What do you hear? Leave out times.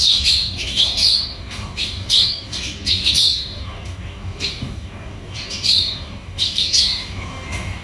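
Sparrows chirping in repeated quick clusters of short, high chirps, with brief pauses between clusters.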